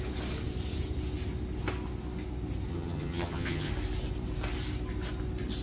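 Thin sheets of yufka pastry and a clear plastic separator sheet being peeled apart and laid on a silicone pastry mat: soft rustling with several short, sharp crackles, over a faint steady hum.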